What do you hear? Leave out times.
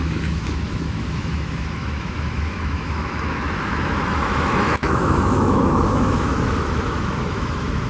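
Airbus A319's twin jet engines running at taxi power: a steady rumble and whine.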